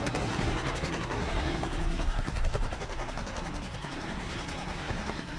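Gyroplane rolling out after landing: its engine note drops as it is throttled back about two seconds in, under a rhythmic chop from the spinning rotor blades, and the engine settles to a steady low idle near the end.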